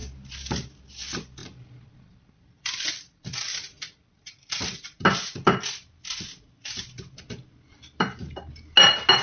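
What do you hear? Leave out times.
Kitchen handling sounds of a ceramic plate and a kitchen knife.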